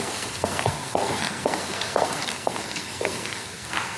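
Footsteps of shoes on a hard floor at an even walking pace, about two steps a second, with some echo from a large hall.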